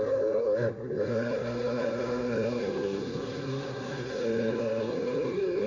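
Steam locomotive whistle blowing long blasts of several tones at once, with a short break about a second in.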